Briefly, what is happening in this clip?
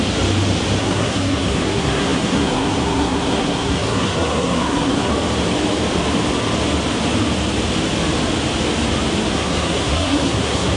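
Steady, loud rushing of water, an even roar that does not let up.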